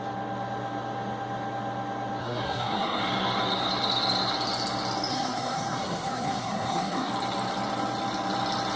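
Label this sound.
milling machine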